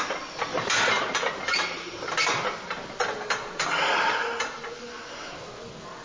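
Sharp metal clicks and clanks from a heavily loaded barbell sitting in its bench-press rack as the lifter sets his grip; the loudest clank comes about a second in, with lighter ticks after.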